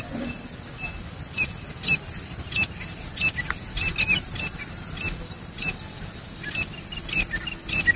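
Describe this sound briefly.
Grey francolin calling: a few scattered short notes.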